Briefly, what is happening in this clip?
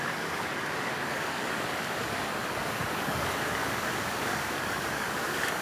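Fast, turbulent mountain river rushing over rocks: a steady, loud whitewater rush with no break.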